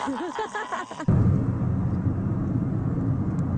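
A man yelling, then a sudden change to the steady low rumble of road and engine noise inside a moving car's cabin.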